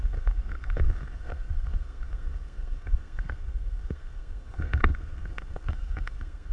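Snowboard sliding and scraping over chopped-up snow, with wind rumbling on the GoPro's microphone and scattered sharp clicks and scrapes from the board, in a cluster about four and a half seconds in.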